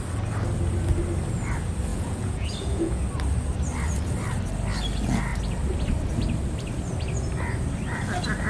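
Birds chirping and calling on and off, short scattered calls over a steady low outdoor background, with a quick run of calls near the end.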